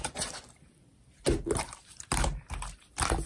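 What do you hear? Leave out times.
Clear slime made from aloe soothing gel being stretched, folded and pressed by hand, giving a quick, irregular run of sharp clicks and pops.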